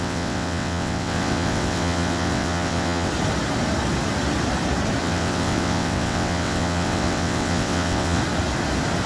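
Waterfall and river rapids rushing: a steady, even roar of falling and churning water.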